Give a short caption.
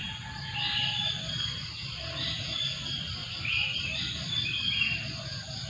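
Many birds chirping in a morning chorus over a steady high insect trill.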